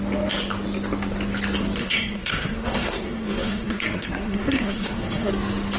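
Close-miked eating: a fork clinking and scraping on a plate, with bites and chewing of a fried snack and noodles, heard as irregular clicks and crunches. A steady low hum runs underneath.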